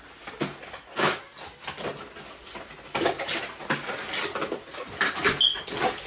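Irregular light knocks, taps and rustles of hands working at a wall while an LED light strip is being mounted, with a brief high squeak a little over four and a half seconds in.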